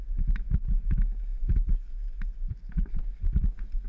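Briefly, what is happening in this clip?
Downhill mountain bike descending a rough dirt trail, heard from the rider's helmet: a constant dense clatter of knocks and rattles as the bike and tyres hit roots and bumps, over a steady low rumble of wind buffeting the microphone.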